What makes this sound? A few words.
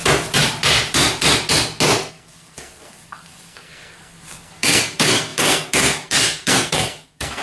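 dough slapping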